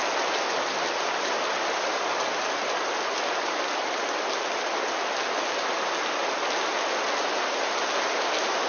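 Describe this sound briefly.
Heavy rain falling steadily: a dense, even hiss of drops that holds at one level throughout.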